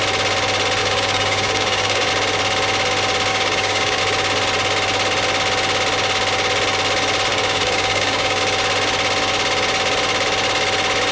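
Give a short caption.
Film projector running steadily: an even mechanical whir with constant humming tones that does not change.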